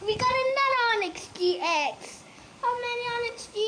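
A boy singing a few drawn-out, held notes in short phrases, without clear words.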